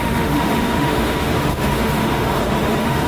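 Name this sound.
boat engine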